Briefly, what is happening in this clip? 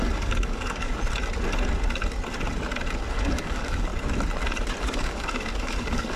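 Mountain bike being ridden off-road: steady rolling and wind noise on the microphone.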